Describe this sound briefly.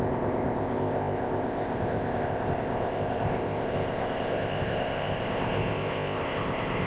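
CAF AS-2014 metro train running past the platform behind the screen doors.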